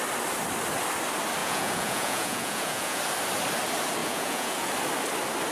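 Pacific Ocean surf: waves breaking and their foam washing up over the sand close by, a steady rush of water.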